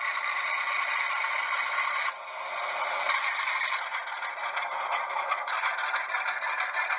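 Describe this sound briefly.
Model train rolling along the layout's track, its wheels and trucks rattling and scraping over the rails in a steady clatter.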